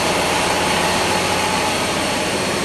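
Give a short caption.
Steady mechanical drone with a low hum, holding an even level throughout.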